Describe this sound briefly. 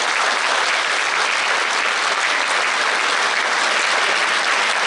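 Audience applauding in a hall.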